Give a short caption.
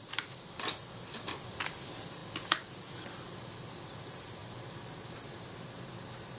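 Synchro-Compur shutter's clockwork self-timer: a few small clicks as it is set.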